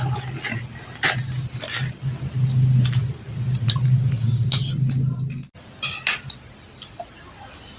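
Metal spoon clinking and scraping against a ceramic plate while eating, with several sharp clinks; the loudest comes about six seconds in. A low hum underneath stops abruptly about five and a half seconds in.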